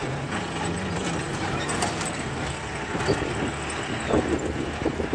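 CJ 550 jeep's engine running as it drives along a rough dirt track, with the body rattling and knocking over the bumps, the clatter getting busier in the second half.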